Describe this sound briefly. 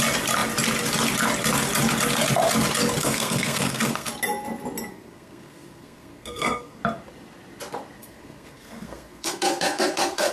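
Stainless wire balloon whisk beating an egg and sugar mixture in a glass bowl.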